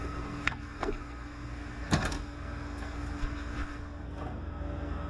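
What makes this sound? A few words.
metal parts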